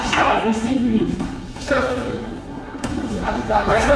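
Voices calling out in a large, echoing sports hall, with one sharp thud about three seconds in.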